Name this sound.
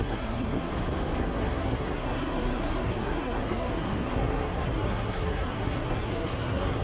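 wind noise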